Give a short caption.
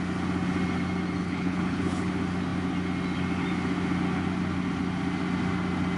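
Heavy construction-machinery diesel engine running steadily.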